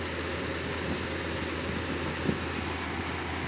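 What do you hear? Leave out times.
Crop Tiger combine harvester running steadily at working speed as it unloads threshed soybeans, with a low engine drone and a high whine.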